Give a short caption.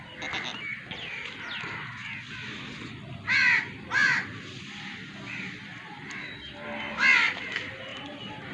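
Crows cawing in short, harsh calls.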